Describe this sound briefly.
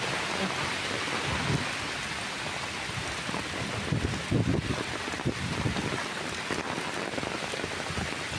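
Heavy typhoon rain pouring down onto a wet road in a steady, dense hiss, with irregular low rumbles.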